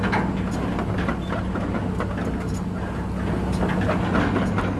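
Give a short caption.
Excavator diesel engine running steadily, heard from inside the operator's cab as a low, even drone.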